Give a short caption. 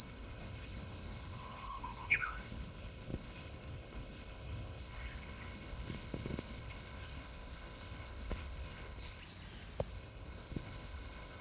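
Dense, steady high-pitched chorus of summer insects, shrilling without a break.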